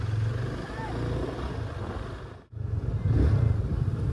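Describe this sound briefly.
Motorcycle engine running while being ridden through traffic, its pitch and level rising and easing with the throttle, with road and wind noise.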